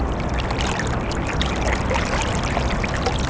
Recording of a river flowing past a melting frozen ice ridge. Small pieces of ice are floating by and sometimes bumping into the melted edge. Cityscape and birds are also heard in the distance. Recorded with ZOOM H5.
Kauno miesto savivaldybė, Kauno apskritis, Lietuva, 23 February 2021